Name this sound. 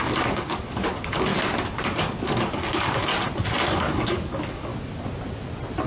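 paper rustling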